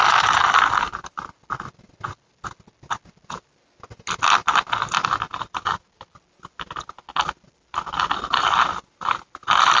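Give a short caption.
Cicada buzzing in irregular bursts.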